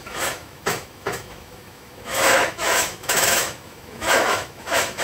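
Hands rubbing across the skin of the thigh in cross-fiber soft-tissue massage of the quadriceps: a string of short rubbing strokes, each under a second, with brief pauses between.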